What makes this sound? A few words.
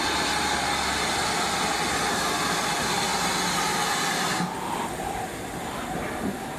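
steam locomotive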